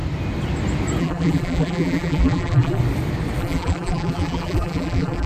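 Steady low outdoor rumble with a few faint, short high bird chirps scattered through it.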